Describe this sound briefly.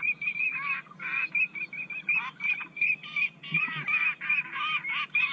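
A dense chorus of waterfowl calling, many calls overlapping.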